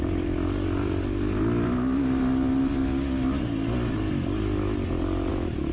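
2023 KTM 350 XC-F dirt bike's single-cylinder four-stroke engine running under way, its revs rising and falling with the throttle, highest about two to three seconds in.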